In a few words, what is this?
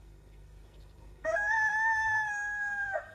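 rooster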